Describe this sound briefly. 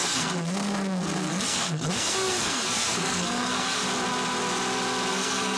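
Ferrari 333 SP's naturally aspirated 4.0-litre V12 race engine, just started and clearing its throat.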